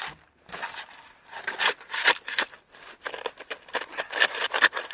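Steel pointed shovel digging into loose red lava-rock gravel and soil: a run of short crunching scrapes, coming thicker and faster in the second half.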